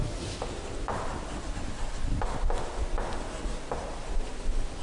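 Chalk writing on a blackboard: faint scraping with a few sharp taps of the chalk against the board as words are written out.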